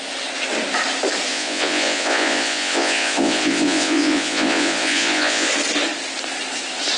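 Irregular rustling and crackling with scattered small clicks, with a short low tone near the middle: clothing and handling noise picked up by a presenter's headset microphone as she moves about.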